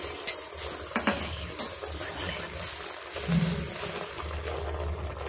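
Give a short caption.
A metal slotted spoon stirs curd into mushroom masala sizzling in a steel kadai, scraping the pan over a steady sizzle, with a few sharp clinks of metal on metal.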